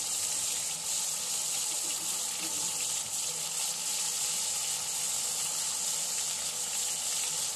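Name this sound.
deep frying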